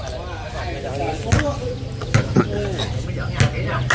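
A volleyball struck by hand during a rally: four sharp smacks in the second half, two of them in quick succession, over faint crowd chatter.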